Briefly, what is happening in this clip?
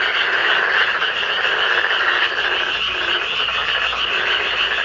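A dense chorus of many frogs croaking at once, an unbroken, overlapping din of rapid calls at a steady level.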